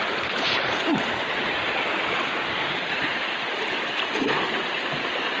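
Shallow creek water running steadily, with brief splashes about half a second in and again near the end from people wading and stirring the muddy water with their hands.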